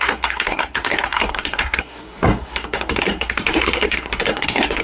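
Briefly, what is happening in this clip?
Fast continuous typing on a mechanical keyboard, its key clicks running dense and even, first on a bare wooden desk and later on a folded moving blanket.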